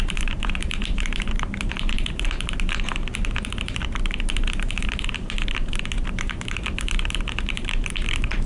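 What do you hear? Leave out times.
Continuous typing on an Ai03 Vega mechanical keyboard with a POM plate, lubed Dogikon linear switches and GMK keycaps.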